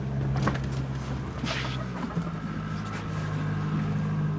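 Boat engine running steadily with a low hum, its pitch shifting about two seconds in as the throttle changes, while a hooked steelhead is played from the boat. Two short rushes of noise come in the first two seconds.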